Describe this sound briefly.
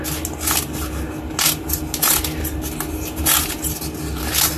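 Seventy-year-old hand-made scissors cutting paper in a test after restoration.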